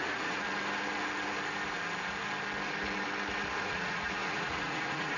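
Countertop blender motor running steadily, whipping liquid cake batter in its jar.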